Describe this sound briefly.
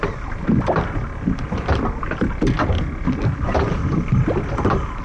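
Fishing boat rocking on the open sea: water slapping against the hull, with irregular knocks and clicks through it.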